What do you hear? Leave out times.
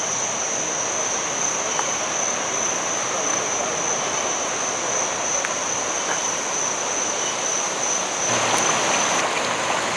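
Steady high-pitched trill of insects over a light outdoor background.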